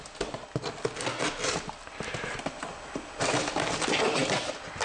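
A corrugated cardboard shipping box being opened by hand: flaps bending and scraping and brown packing paper rustling, with scattered knocks. The rustling grows louder about three and a half seconds in.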